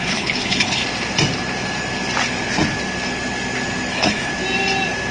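Sharp knocks on brick and stone: three loud ones about a second and a half apart, with lighter taps between, over a faint steady high-pitched hum.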